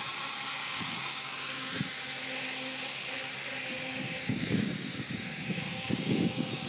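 550-size radio-controlled helicopter coming in to land, hovering low over the ground with a steady high whine from its motor and rotor. A gusty low rumble builds in the second half as it settles near the microphone.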